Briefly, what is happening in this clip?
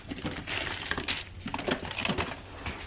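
Irregular clicks, knocks and rustling from objects being handled and set down, such as plastic parts and tools being moved about.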